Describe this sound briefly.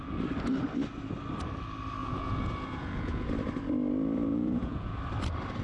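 Dirt bike engine running at low trail speed, its revs rising and falling in short bursts as the throttle is worked, with scattered clicks and knocks.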